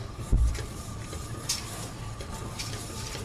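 Steady hum of a kitchen extractor fan, with a few light clicks of a metal whisk and plate lid against a steel pot, and one dull low thump about half a second in.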